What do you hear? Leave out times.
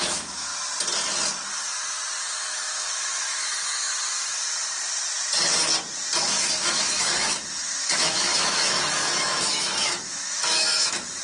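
Oxy-acetylene torch welding on a vehicle's metal body: a steady, rough rushing noise.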